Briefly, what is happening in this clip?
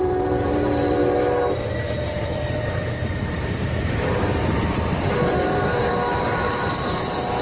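Amtrak GE P42DC Genesis diesel locomotive hauling Superliner bilevel cars past at speed.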